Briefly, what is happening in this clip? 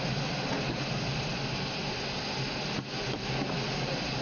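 Steady rush of air over the canopy inside an ASH 25 sailplane's cockpit in flight at about 130 km/h, with no engine running.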